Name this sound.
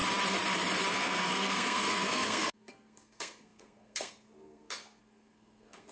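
blender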